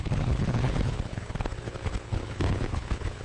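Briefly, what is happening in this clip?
Small quadcopter's electric motors and propellers picked up by its onboard camera microphone: a loud, distorted buzz and rumble, with constant crackling and popping from vibration and air buffeting.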